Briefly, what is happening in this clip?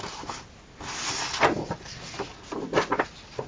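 Sheets of scrapbooking paper being handled and turned over one by one.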